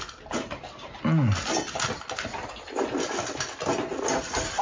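A dog eating dry kibble from a stainless steel bowl: quick crunching and clicking of kibble and teeth against the metal bowl, with a brief low grunt about a second in.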